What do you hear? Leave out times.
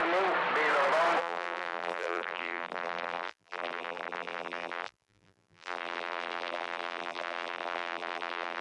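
CB radio receiver on channel 28 (27.285 MHz) picking up weak skip transmissions.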